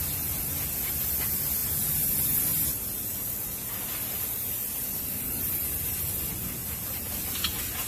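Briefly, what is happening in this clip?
Aerosol can of engine degreaser spraying over an engine bay in a long hiss.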